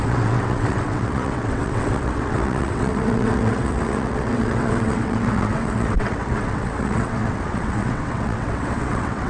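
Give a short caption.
Electric RC biplane's Hacker A50 brushless motor and APC 17x10E propeller in flight, a steady pitched drone.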